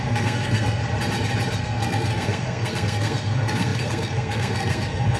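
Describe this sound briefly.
Passenger train running, heard from the open doorway of a coach.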